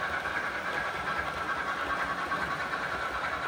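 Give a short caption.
OO gauge model steam trains running on the track: a steady whir and rumble of the locomotives' motors and the wheels over the rails.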